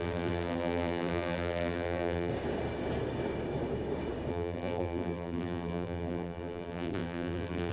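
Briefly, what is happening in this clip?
Express train running along the track: a steady rumble of wheels on rails and coach noise.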